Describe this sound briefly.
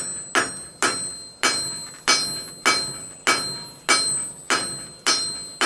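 Hand hammer striking hot railroad-spike steel on an anvil, forging it by hand into a tanto blade.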